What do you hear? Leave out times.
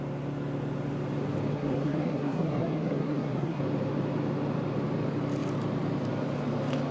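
A Frigidaire 12,000 BTU window air conditioner humming steadily on cool while drawing its power from a Honda eu2000i inverter generator. The generator cannot carry the load and goes into overload.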